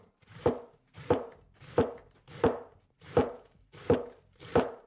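A Minamoto No Masakane 270 mm carbon-steel gyuto slicing through a half head of cabbage onto a wooden cutting board: eight even strokes, about one every two-thirds of a second, each a crisp crunch through the leaves down to the board.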